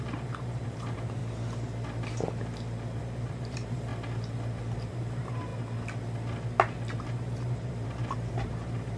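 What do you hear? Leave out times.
Someone eating with his hands from a plate: faint chewing and small clicks and taps over a steady low hum.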